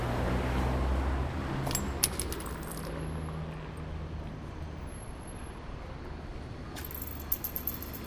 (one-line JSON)
{"description": "broken glass in railway tunnel", "latitude": "53.56", "longitude": "9.96", "altitude": "14", "timezone": "Europe/Berlin"}